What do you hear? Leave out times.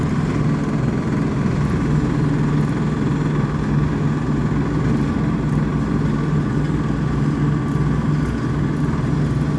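Asphalt paver's diesel engine running steadily at an even pitch.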